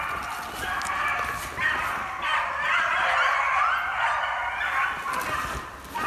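A pack of beagles baying on a rabbit's trail, several voices overlapping without a break: hounds in full cry, running the scent.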